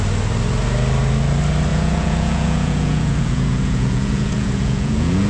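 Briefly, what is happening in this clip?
Side-by-side UTV engine revving up and falling back again and again as it is worked over the trail.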